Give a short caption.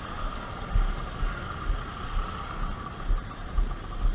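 Motorcycle engine running at low speed while creeping through stop-and-go traffic, a steady rumble heard from the rider's helmet camera.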